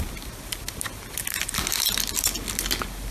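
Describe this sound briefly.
Cellophane wrapper being torn and peeled off a deck of playing cards: irregular crinkling and crackling.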